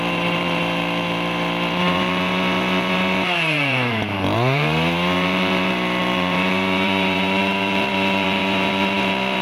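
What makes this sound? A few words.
brush cutter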